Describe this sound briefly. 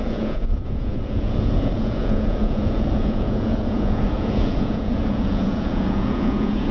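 Two GE90-110B1L turbofan engines of a Boeing 777F freighter running at taxi power as the aircraft taxis. The sound is a steady, loud jet noise with a faint, even whine.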